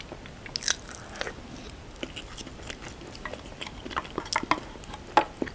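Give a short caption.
Close-miked eating of a soft cream dessert: irregular wet chewing and mouth sounds, with a metal spoon clicking and scraping against a clear cup.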